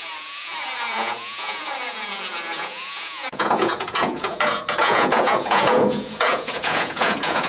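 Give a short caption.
Angle grinder cutting into a rusted steel car floor pan, its whine dipping and rising as the disc bites.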